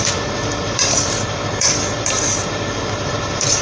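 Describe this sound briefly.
Chicken wings being mixed by hand in their marinade in a stainless steel bowl. There is soft squishing and about seven sharp, irregular clicks of the pieces and hand against the metal bowl.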